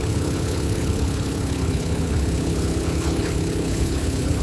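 An engine running steadily with an even drone, over a constant hiss and crackle from the burning bus and the hose spray.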